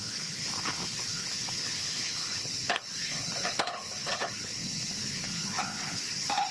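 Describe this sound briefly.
Hamburger patties sizzling in an oiled skillet over a campfire, against a steady high insect drone.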